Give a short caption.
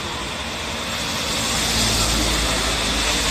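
Vehicles passing on a rain-wet road, tyres hissing on the wet surface with a low engine hum under the first.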